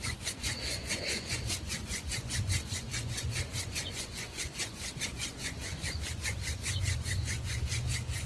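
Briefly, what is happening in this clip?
Hand-drill friction fire.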